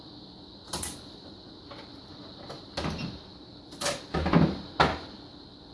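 The plastic top cover of an XYZprinting Da Vinci 1.0A 3D printer being handled and lifted off its metal frame: several separate clicks and knocks, the loudest between about four and five seconds in.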